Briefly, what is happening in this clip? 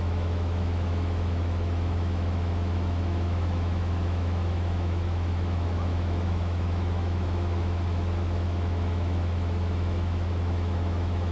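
Piston engine and propeller of a light single-engine plane droning steadily in flight, heard inside the cockpit as a loud, unchanging low hum.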